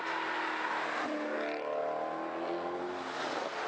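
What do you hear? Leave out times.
Maserati GranTurismo V8 with an aftermarket MC Sportline exhaust driving past.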